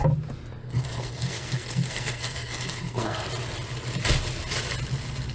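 Subscription snack box and its packaging being handled and rummaged through: continuous rustling and scraping, with one knock about a third of half a second in.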